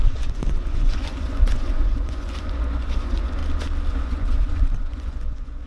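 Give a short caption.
Wind buffeting the microphone with a loud low rumble, over footsteps walking through dry fallen leaves.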